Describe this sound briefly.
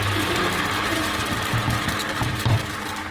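Crêpe cooking in a frying pan on an induction hob.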